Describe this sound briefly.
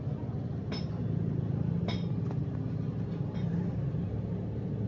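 Workshop background: a steady low mechanical rumble with a few sharp metallic clinks.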